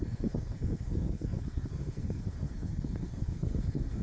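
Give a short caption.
Small battery-powered handheld misting fan running, its air stream buffeting the microphone with an uneven rumble over a faint high motor whine.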